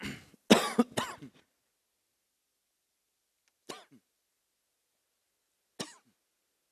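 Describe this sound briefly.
A person coughing.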